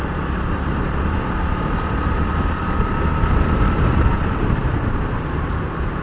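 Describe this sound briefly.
Suzuki GS 150 motorcycle's single-cylinder four-stroke engine running steadily while riding at a cruising pace, heard from the rider's seat as a continuous low hum.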